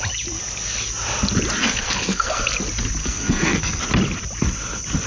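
Scattered knocks and handling noise in a small boat while a fishing longline is checked, over a steady high-pitched tone.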